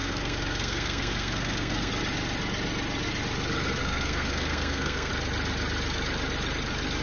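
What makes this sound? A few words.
engine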